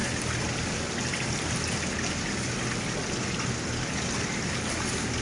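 Steady background noise with a low hum and no distinct events.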